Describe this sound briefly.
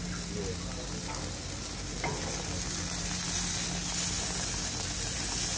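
Steak sizzling on a hot gas grill's grates, a steady hiss of fat and juices.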